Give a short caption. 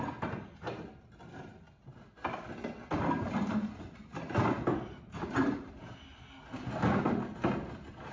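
Roof tiles being lifted, slid and set back down while a tile replacement solar mount is fitted, with irregular knocks, clatters and scrapes.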